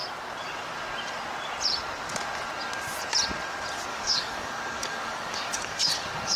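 Tennis rally heard from a distance: a ball struck with racquets and bouncing on the hard court, several sharp pops over steady outdoor background noise. Short high chirps recur about every second or two.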